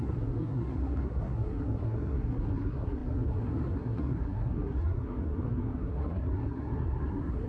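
Steady low road and engine rumble heard from inside a moving car's cabin.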